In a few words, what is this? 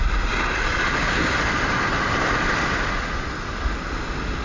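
ocean surf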